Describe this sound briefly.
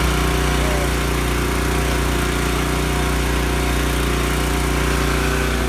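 Small fishing boat's motor running steadily at low speed.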